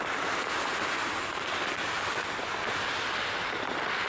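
Granular Milky Spore pouring from a bag into a drop spreader's hopper: a steady rushing hiss with a few faint ticks of grains.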